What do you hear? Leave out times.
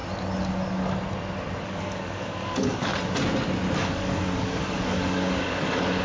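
Skid-steer loader engine running steadily in the background.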